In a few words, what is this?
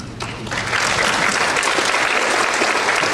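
applause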